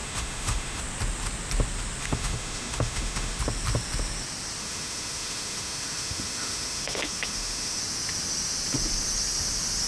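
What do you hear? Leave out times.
Steady high insect chirring with gusts of wind rumbling on the microphone. Scattered clinks of chopsticks against a steel bowl as vegetables are tossed in flour.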